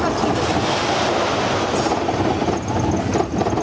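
Small steel roller coaster car rolling along its track at the start of the ride: a steady rumble of wheels on steel rails.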